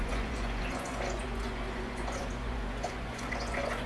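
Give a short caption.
Water poured slowly from a plastic pitcher into a plastic bowl, a faint steady trickle and splash, over a steady low hum.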